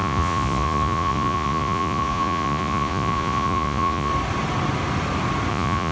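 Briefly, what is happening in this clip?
Kärcher CBC rollover car wash's drying blowers running steadily over a car, an even roar with a steady high whine.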